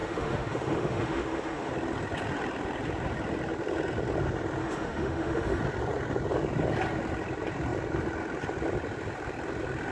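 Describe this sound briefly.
Farm tractor engine running steadily as the tractor pulls a disc plough through dry soil.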